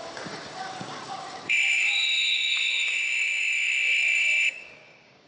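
Arena scoreboard buzzer sounding one loud steady tone for about three seconds, starting a couple of seconds in and cutting off sharply, ending the wrestling bout. Before it, voices in the hall and a few thuds of the wrestlers on the mat.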